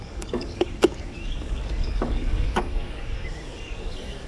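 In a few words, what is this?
ambience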